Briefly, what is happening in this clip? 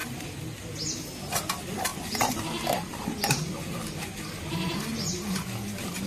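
Goat bleating faintly in a quavering, wavering voice.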